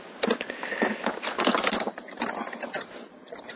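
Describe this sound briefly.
Computer keyboard typing.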